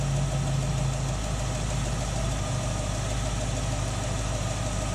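1967 Ford Mustang engine idling steadily on a freshly rebuilt Holley 2300 two-barrel carburetor while an idle mixture screw is turned in, leaning the mixture so the idle begins to drop toward a stumble.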